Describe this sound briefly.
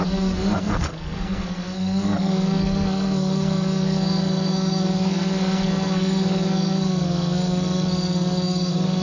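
SK450 quadcopter's brushless motors and propellers running steadily in flight, heard close up from the onboard camera as a loud, even drone.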